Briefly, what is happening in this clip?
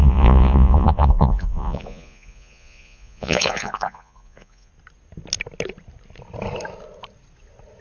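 Underwater camera sound in a pool.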